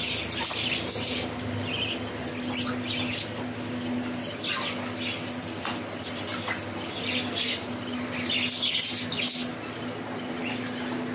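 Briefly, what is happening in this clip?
African grey parrot making short, harsh squawks again and again, over a steady low hum.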